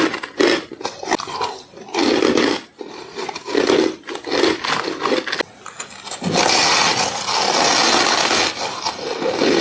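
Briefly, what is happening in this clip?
Bites and chewing of crushed and frosted ice: repeated irregular crunches and crackles, with stretches of dense, continuous crunching.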